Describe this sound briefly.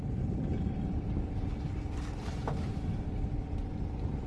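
Fishing boat's engine running steadily, a continuous drone with a steady hum. A few sharp knocks come from crab traps being handled on deck.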